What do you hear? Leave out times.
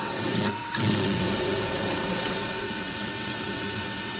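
Mini mill running a drill bit into a metal plate.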